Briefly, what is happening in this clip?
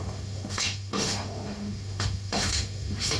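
Slivered almonds frying in hot ghee in a non-stick pan with a soft sizzle. About ten sharp, irregular metal knocks sound against the pan as the utensils are handled.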